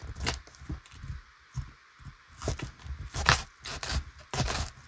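Trading cards and a card box being handled and set up on a playmat-covered table: a series of irregular light taps, scrapes and rustles, several to the second at times.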